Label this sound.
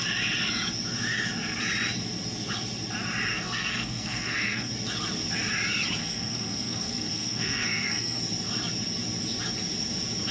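birds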